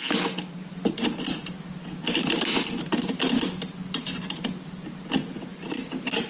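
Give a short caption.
Ratchet wrench clicking as a Nyloc nut is run down on a bolt.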